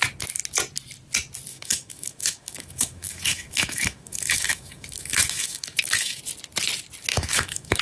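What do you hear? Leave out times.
Glossy slime handled by hand, peeled out of plastic ice-cube trays and stretched: a run of sticky pops and crackles.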